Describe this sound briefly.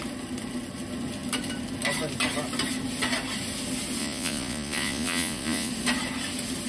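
Egg fried rice sizzling on a flat iron griddle while two metal spatulas scrape, toss and clack against the plate in quick, irregular strokes.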